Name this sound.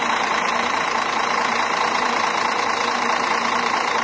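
bus engine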